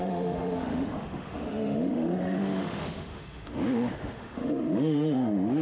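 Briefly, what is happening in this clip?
Dirt bike engine revving hard, heard from the rider's helmet camera, its pitch repeatedly climbing and dropping as the throttle opens and closes along a trail.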